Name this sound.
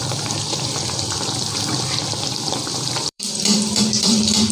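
frying oil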